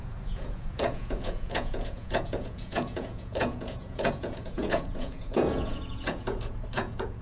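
Hydraulic bottle jack on a small trailer-mounted crane being pumped by hand to hoist a steel pipe on a chain: a run of short metallic clicks and clanks, a little under two a second.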